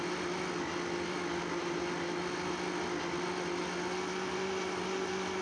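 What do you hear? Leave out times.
Russell Hobbs countertop jug blender running steadily, chopping cucumber, lime and ginger chunks in water into a smooth purée. Its motor hum creeps slowly higher in pitch as the chunks break down.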